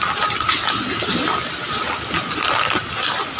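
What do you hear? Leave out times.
Rough sea water washing and sloshing on a debris-strewn shore, with irregular crunching clicks of footsteps on gravel and storm debris.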